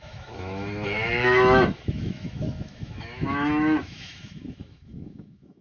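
Cow mooing twice: one long moo, then a shorter one.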